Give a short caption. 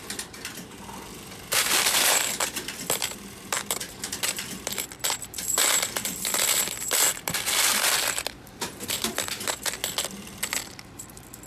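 Handfuls of small black-coated metal Stimpson #1 grommets being scooped up and let fall back into a plastic bin full of them, a bright jingling clatter of many small metal parts.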